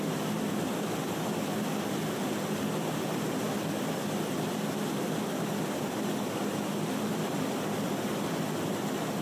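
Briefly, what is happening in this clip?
Condenser-water plant of a chiller running: a steady rushing like falling water, with a steady low hum underneath, from the cooling tower and the condenser-loop pump.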